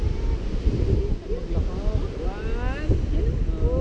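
Wind buffeting the microphone in an irregular low rumble, over surf washing up on the shore, with brief voices calling out in the second half.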